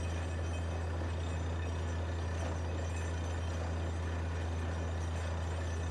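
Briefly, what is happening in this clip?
Truck-mounted borewell drilling rig running steadily under load: a constant low engine and compressor drone with a rushing hiss of air blowing mud and water out of the bore.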